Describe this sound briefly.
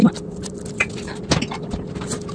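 Scattered sharp knocks and clicks as a crinkle-cut knife is handled and pressed through a steamed layer cake onto a plastic-wrapped wooden cutting board.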